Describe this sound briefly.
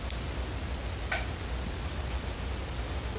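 Bass clarinet's upper and lower joints being wiggled apart, with about five sharp, irregular clicks of the metal keys and joint rings.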